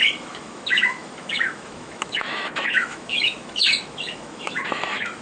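Budgerigar chirping and chattering in quick, short calls, several bursts a second at times, with a few sharp clicks among them.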